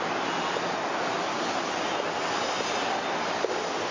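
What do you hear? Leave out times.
Steady rushing background noise with a faint low hum underneath, unchanging throughout.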